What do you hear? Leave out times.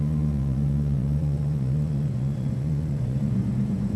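Steady low engine and road drone of a moving vehicle heard from on board.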